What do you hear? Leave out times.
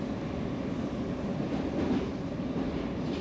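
A moving Oka 81-760/761 Moscow metro train heard from inside the passenger car: a loud, steady running rumble of wheels on rail and traction gear.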